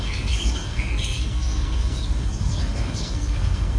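Outdoor ambience with small birds chirping over a steady low rumble.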